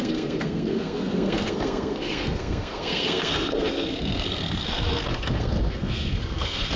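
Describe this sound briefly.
Wind buffeting the microphone over BMX tyres rolling and scraping on hard ground, with several sharp knocks from the bike landing or hitting the riding surface.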